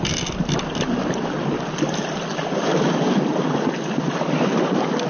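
Small waves washing against shoreline rocks, a steady rushing noise, with wind on the microphone and a few faint clicks.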